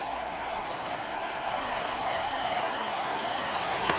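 Ballpark crowd cheering and clapping, a steady noise that grows slightly louder during the pitcher's delivery.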